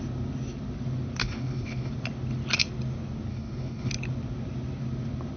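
A handful of small, sharp clicks and ticks as a fountain pen is handled, the loudest a quick double click about two and a half seconds in, over a faint steady low hum.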